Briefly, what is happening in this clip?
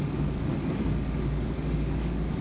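Steady cabin noise inside a Boeing 777-200ER taxiing after landing: a low rumble of the idling engines and rolling wheels, with a faint steady whine above it.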